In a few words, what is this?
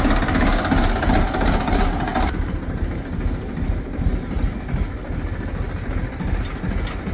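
tractor engine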